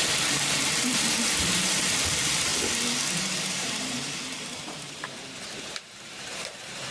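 N-scale model freight train of tank wagons rolling along the layout track: a steady hiss of small wheels on rail that fades away as the train clears. Two sharp clicks come about five and a half seconds in, then the hiss rises again near the end as another train approaches.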